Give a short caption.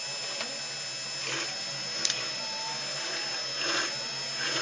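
Workshop room sound: a steady low hum with scattered short clicks and knocks of tools and metal parts being handled.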